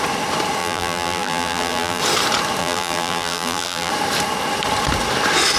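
Steak sizzling in a frying pan over a gas camping stove, with a few brief louder spits and a soft thump about five seconds in.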